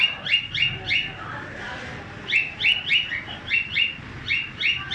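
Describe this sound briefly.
Cockatiel whistling and chirping.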